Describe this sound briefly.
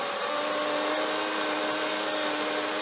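EGO 56-volt battery-powered 14-inch chainsaw running at full speed through a 14-inch log, a steady high electric-motor whine over chain-cutting noise.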